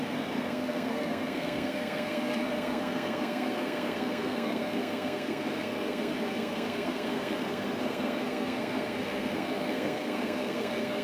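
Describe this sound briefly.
Passenger train running at speed, heard from inside a coach: a steady rumble of wheels on rail with a humming tone.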